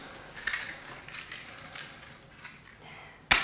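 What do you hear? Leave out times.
A matchbox rustled and scratched.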